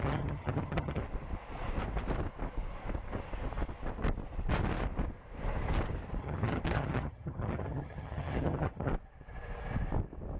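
Container wagons of a freight train passing at speed close by: a dense rumble and clatter of wheels on rail, with heavy wind buffeting on the microphone from the train's slipstream.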